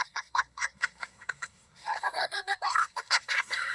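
A small child laughing hard: a quick run of short laugh bursts, then higher, longer laughs that rise and fall in pitch from about two seconds in.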